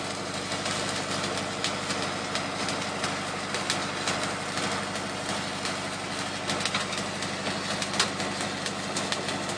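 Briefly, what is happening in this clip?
Flux-cored arc welding on a steel pipe repair sleeve: the arc crackles and hisses steadily over the even drone of an engine running.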